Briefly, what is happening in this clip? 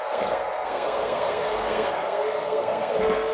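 Toy radio-control excavator's electric motors whining, starting and stopping several times as the boom and bucket move, over a scraping rustle of the bucket digging into dried beans.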